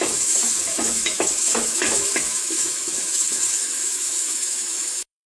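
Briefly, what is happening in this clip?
Minced meat and onions sizzling as they fry in oil in a stainless steel pressure cooker pot.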